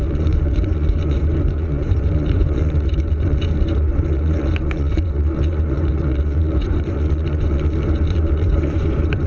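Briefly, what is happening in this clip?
Steady rush of wind buffeting the microphone of a handlebar-mounted camera on a bicycle descending at speed, mixed with the hum of tyres on tarmac.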